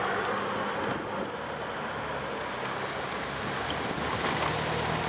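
Street traffic noise, with the steady hum of vehicle engines passing and idling, under a steady rush of wind over the microphone of a moving bicycle.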